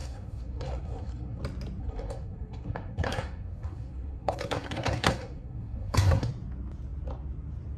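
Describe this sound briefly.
A paper notebook being handled on a desk: pages turned and rustling.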